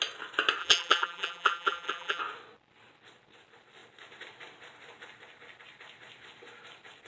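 Shaving brush working shaving-soap lather: a loud, rapid run of wet swishing strokes, about five a second, for a couple of seconds. After that comes softer, steady brushing as the lather is worked over the face and neck.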